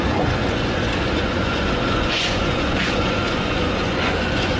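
Steady background hum and hiss of a kitchen, with two faint clicks about two and a half and three seconds in.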